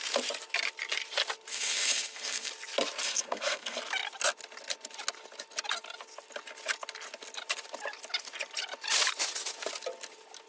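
Plastic packing bag rustling and crinkling, with scattered light clicks and taps as the foam packing and plastic wrap are pulled off a laser printer; the rustling swells about two seconds in and again near the end.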